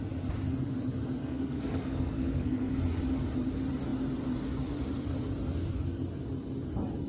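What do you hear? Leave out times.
Chuck spindle rotary veneer lathe running with a log turning in its chucks.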